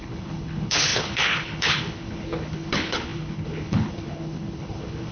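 A run of sharp slaps and thuds on the training mat, about seven in all, most of them in the first half: aikido partners' feet and bodies striking the mat as techniques are demonstrated. A faint steady hum runs underneath.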